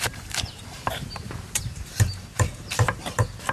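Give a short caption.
Steel cleaver shredding cabbage on a thick wooden chopping board.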